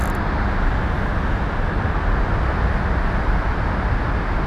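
Steady rumble of road traffic, with no single event standing out.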